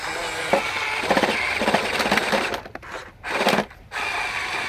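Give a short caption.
Huina 1573 RC dump truck's small electric motor and plastic gears whirring.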